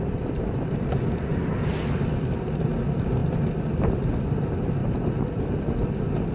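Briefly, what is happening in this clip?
Steady wind rush over a bike-mounted camera's microphone while cycling at about 30 km/h, mixed with tyre and road noise.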